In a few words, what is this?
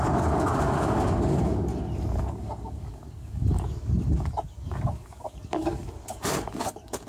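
chicken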